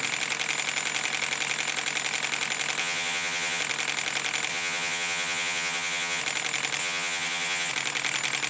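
Three model steam engines, a two-cylinder marine compound, a Stuart 10V and a PM Research oscillator, running in series on compressed air: a fast, steady clatter of exhaust beats with air hiss. The air is turned down close to the minimum pressure that keeps all three running.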